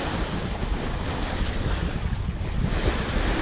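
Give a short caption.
Wind buffeting the microphone over the rush of water along a sailboat's hull as it moves through choppy sea.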